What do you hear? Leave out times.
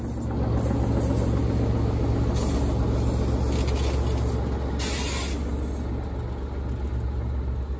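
KTMB Class 19 diesel shunting locomotive running with flatbed wagons: a deep, steady engine rumble, loudest as it passes close and growing fainter as it moves away down the track.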